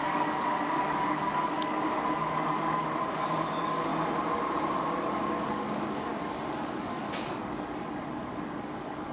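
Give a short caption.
Alstom NS-16 metro train accelerating away from the platform.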